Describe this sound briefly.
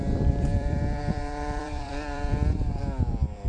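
Tuned Crescent Compact moped's Sachs 50 cc two-stroke engine running hard while riding, its pitch rising and falling several times as it revs through the gears, over a steady rush of wind.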